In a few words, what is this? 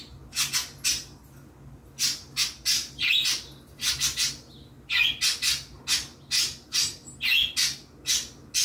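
budgerigar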